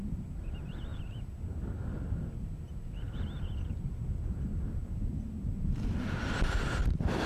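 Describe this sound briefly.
Wind buffeting an outdoor microphone.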